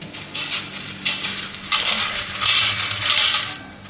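Draw tokens rattling and clattering inside a large stainless steel pot as it is shaken to mix them before a token is drawn, growing louder in the second half.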